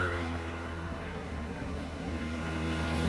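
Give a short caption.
Motor vehicles passing on a highway.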